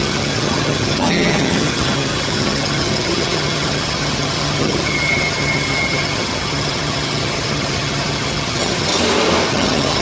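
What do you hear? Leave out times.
Toyota forklift engine running steadily inside a steel shipping container, with about five loud metal bangs and clanks as drums are handled.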